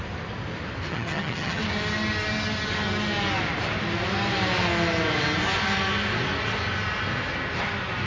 Scratchers Ln, West Kingsdown, Longfield, UK - British Superbikes 2005 ... 125 ...
British Superbikes 2005 ... 125 free practice one ... one point stereo mic to minidisk ...
26 March